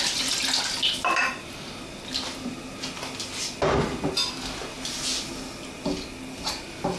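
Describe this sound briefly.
A wooden spoon stirs chicken pieces in stock in a frying pan, with wet stirring noise and light knocks against the pan.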